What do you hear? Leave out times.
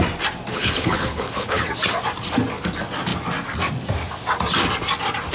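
Two large dogs play-wrestling, panting hard, with scattered knocks and scrabbling of paws and bodies on wooden deck boards.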